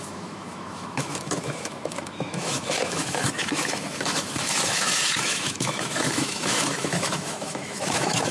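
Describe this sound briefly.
Cardboard box flaps and crumpled packing paper rustling and crinkling while being handled, with scattered clicks and knocks.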